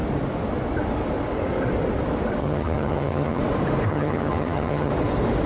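Low rumbling drone of a film soundtrack, slowly building, with a deep thump about three and a half seconds in and a softer one just after.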